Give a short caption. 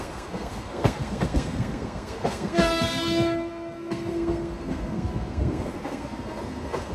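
Mumbai suburban local electric train running into a station, its wheels knocking over rail joints and points.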